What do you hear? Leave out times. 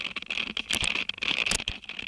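A Rubik's cube being handled and turned by fingers right against the microphone of a camera mounted on it: a rapid, irregular clatter of plastic clicks, scrapes and rubbing, over a steady high-pitched hiss.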